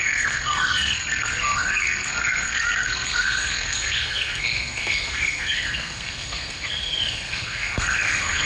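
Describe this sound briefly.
Forest birds chirping and calling in many short, quick notes, over a steady high-pitched insect whine.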